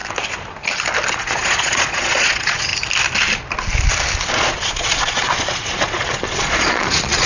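Cardboard box and plastic bag packaging being handled and pulled apart: crinkling and rustling with many small clicks, starting about half a second in, and a low bump about three and a half seconds in.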